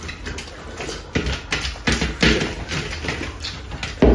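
Close-up eating sounds: fingers working curry-soaked rice on steel plates and mouths chewing, with a few short sharp clicks and smacks.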